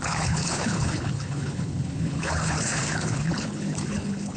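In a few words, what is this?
swimming splashes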